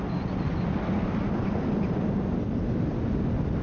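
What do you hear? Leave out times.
Steady rush of wind and road noise from a car driving at speed, picked up by a camera mounted on the outside of the car.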